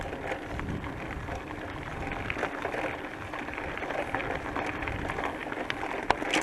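Bicycle tyres rolling over a loose gravel road: a steady crunching hiss with scattered small clicks of stones.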